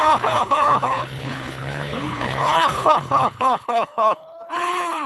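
A dirt bike engine running steadily under load on a hill climb, falling away about three and a half seconds in. Over it come quick bursts of excited, high-pitched shouting.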